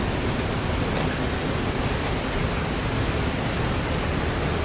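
Steady rush of running water echoing in an underground river collector tunnel, an even unbroken noise.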